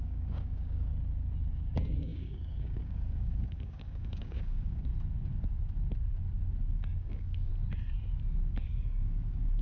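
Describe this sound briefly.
Low, steady rumble of a Mitsubishi Pajero on the move, engine and road noise together, with scattered light clicks.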